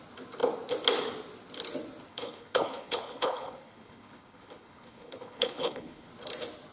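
Irregular metallic clicks and ticks from an Allen key working the clamp screw of a Givi S902A handlebar phone holder, a short turn at a time, as the clamp is tightened; a cluster of clicks, a pause of a second or two, then a few more near the end.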